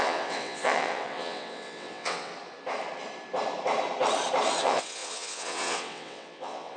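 Mechanical assembly noise from fitting a radiator to a diesel generator set: irregular bursts of metal clattering and knocking, each starting sharply and lasting under a second.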